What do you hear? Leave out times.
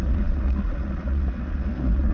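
Wind buffeting the microphone over the wash of water around a small kite-towed kayak, a rough, unsteady rumble with a few sharp little knocks or splashes scattered through it.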